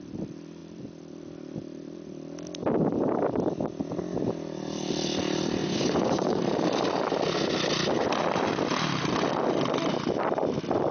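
Off-road dirt bike engine, faint and steady at first, turning much louder about two and a half seconds in and staying loud as the bike rides up close.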